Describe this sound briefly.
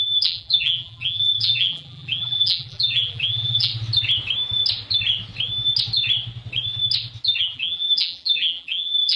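Prenjak wulung, a small prinia, calling nonstop.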